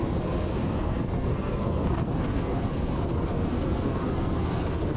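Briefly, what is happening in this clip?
Steady wind rushing over the microphone on the outside of a MAN LE 280 B diesel 4x4 truck on the move, mixed with its engine and road noise.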